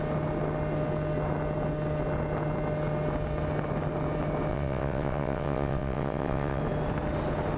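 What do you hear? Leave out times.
Brushless electric motor and pusher propeller of a Skywalker 1900 model plane running at a constant speed, a steady hum, with wind rushing over the onboard camera's microphone.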